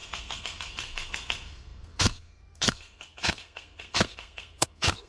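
Airsoft gunfire: a rifle firing fully automatic, a rapid rattle of about ten shots a second for about two seconds, then six louder single cracks, the last two close together.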